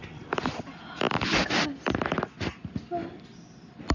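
Clicks, knocks and rustling from a phone being handled and moved about over bedding, with short bursts of noise that are probably a child's voice or breath close to the microphone.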